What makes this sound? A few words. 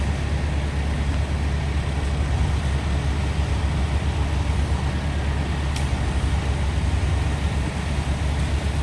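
rumble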